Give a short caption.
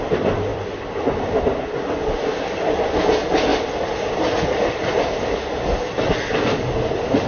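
Train in motion, heard from aboard: a steady running rumble with wheels clicking over rail joints.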